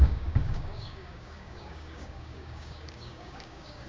Birds, wind and neighbours chatting in the backyard of my parents house.
Zoom H2 recorder with SP-TFB-2 binaural microphones.
Haaksbergen, The Netherlands